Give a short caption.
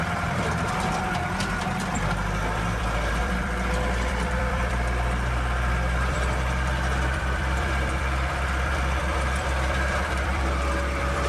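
Engine and tyre noise heard inside the cab of a truck driving on a dirt road.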